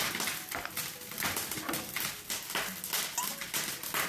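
Hands rubbing and patting olive oil into raw lamb leg steaks on a wooden board: an irregular run of short, soft slaps and smacks, several a second.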